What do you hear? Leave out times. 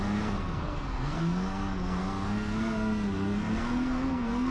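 Mazda MX-5 four-cylinder engine revving hard while drifting, heard from inside the cabin, its pitch climbing and dipping over and over as the throttle is worked through the slides, with tyres squealing.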